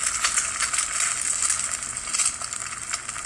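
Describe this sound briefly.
Eggs frying in hot fat in a pan, a dense sizzle with sharp crackles and pops.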